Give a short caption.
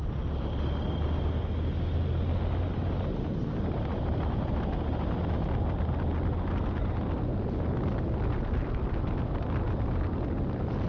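Wind buffeting the microphone of a moving motorcycle, a loud steady rush.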